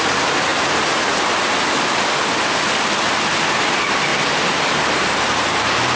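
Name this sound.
traffic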